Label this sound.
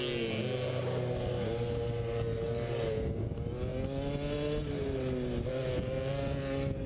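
pit bike engine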